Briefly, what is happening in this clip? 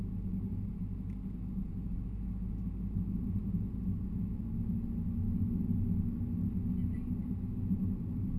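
Steady low rumble of a Skoda Laura TDI turbo-diesel car cruising at road speed, heard from inside the cabin as engine and tyre noise.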